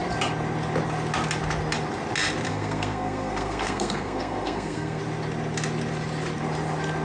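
Scattered light knocks and clicks, about one a second, as small jars and bottles are handled on a wooden shelf. A steady low hum runs underneath.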